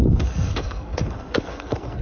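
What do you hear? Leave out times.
Running footsteps on an asphalt path.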